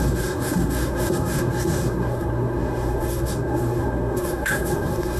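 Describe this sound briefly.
Rag rubbing and handling noises as AR-15 parts are wiped down.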